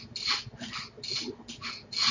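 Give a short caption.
Gazelle glider working under steady strides.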